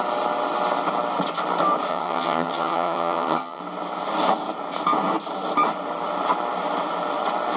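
Radio receiver static and hiss from the speaker of a Radio Shack 12-795 multiband receiver as its tuning knob is turned between stations. Short faint whistles and blips are heard as signals are passed over.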